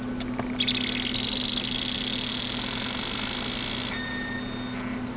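Slot-loading DVD drive mechanism whirring with a fast, even chatter, starting about a second in and stopping about four seconds in. The drive's loading mechanism is suspected to be faulty. A faint steady electrical hum runs underneath.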